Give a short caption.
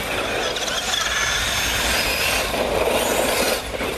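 Radio-controlled truck driving over a dirt path: a whining motor and drivetrain with gritty tyre noise, the whine rising and falling as it speeds up and slows.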